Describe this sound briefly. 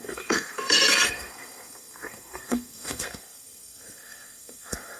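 Wooden beehive parts being handled as the hive is opened: scattered knocks, taps and scrapes of wood on wood.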